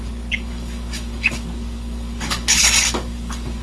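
A budgerigar gives two short, faint chirps about half a second apart from the start and again a second later, over a steady low hum. About two and a half seconds in, a brief rustling clatter is louder than the chirps.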